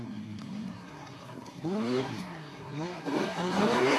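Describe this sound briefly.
Rally cars racing past one after another at full throttle, engines revving hard, the pitch climbing and dropping at each gear change.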